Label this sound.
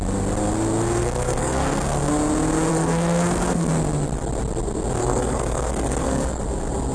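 car engine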